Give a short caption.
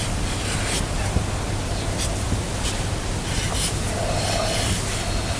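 Dry-erase marker writing on a whiteboard: faint scratchy strokes over a low steady room hum.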